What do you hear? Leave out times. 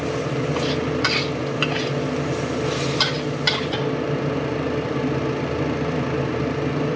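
Metal spatula stirring and tossing shredded chicken in a wok.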